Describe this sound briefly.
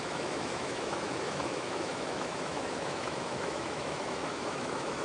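Small creek running over rocks.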